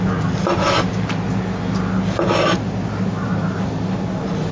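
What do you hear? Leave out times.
A large cleaver-style knife slicing small plum tomatoes in half on a wooden board.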